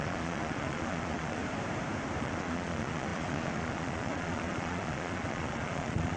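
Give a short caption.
Steady rush of the Lien Khuong waterfall, a wide multi-stream fall running high with muddy floodwater.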